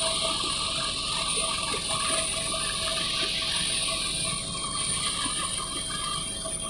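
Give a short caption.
Helicopter in flight heard from inside the cabin: a steady engine and rotor drone with a high whine and a rush of air.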